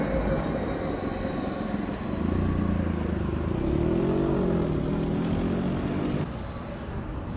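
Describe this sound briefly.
Low-floor articulated trams running on street track, with steady rolling of wheels on rail.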